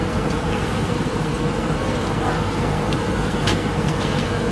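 A steady low mechanical rumble and hum, with a few faint clicks.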